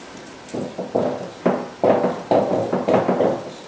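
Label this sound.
whiteboard marker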